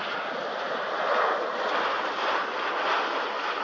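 Jet airliner engines running: a steady rushing noise that swells and eases a little.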